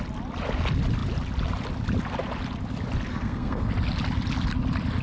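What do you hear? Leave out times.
Steady low rumble of wind buffeting the microphone outdoors, with faint scattered ticks.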